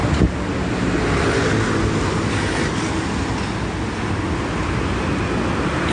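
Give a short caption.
Steady city road traffic: cars and scooters running past on a busy street.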